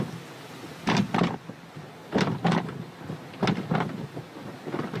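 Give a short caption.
Automatic car wash heard from inside a car.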